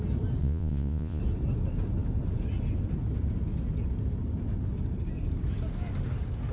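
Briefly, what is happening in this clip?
Cabin noise inside a jet airliner on final approach and landing.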